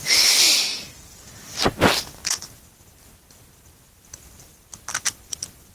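Handling noise close to the microphone: rustling of plush toys and bedding, with scattered clicks and taps. There is a short rustle at the start, a cluster of louder taps about one and a half seconds in, and more light clicks near the end.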